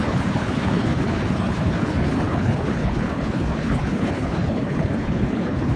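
Ocean surf washing up the beach, with wind buffeting the microphone: a steady, low rushing noise.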